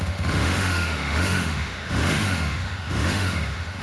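TVS Apache RTR 160 2V single-cylinder motorcycle engine heard at the muffler, idling and blipped up in revs about four times.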